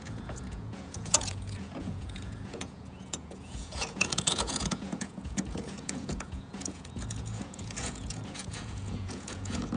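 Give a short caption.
Thin metal blade scraping and ticking against the spoiler and trunk-lid edge as it is worked along the seam to cut through the spoiler's double-sided mounting tape, in irregular short scrapes and clicks.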